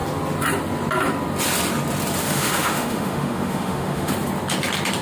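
Light clicks and knocks of PVC pipe and fittings being handled, a few scattered taps with the loudest about half a second in and a short cluster near the end, over a steady low hum.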